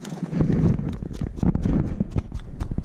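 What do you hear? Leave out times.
Crisp crunching and a rapid, irregular run of sharp clicks on crusty spring snow as a freshly caught grayling is handled and put down on it.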